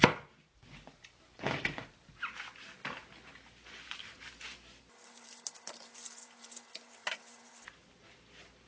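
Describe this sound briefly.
Kitchen prep on a wooden cutting board: Korean green onions are handled and trimmed, with scattered knocks and stretches of paper-towel rustling.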